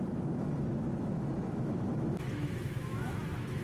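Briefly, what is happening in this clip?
Airbus A330-300 cabin noise in flight: a steady, deep roar of engines and airflow.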